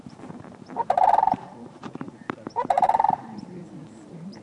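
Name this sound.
sandhill crane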